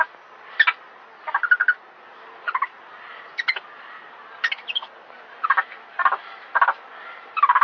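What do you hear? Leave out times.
Young macaque crying out over and over in distress as a snake coils around it.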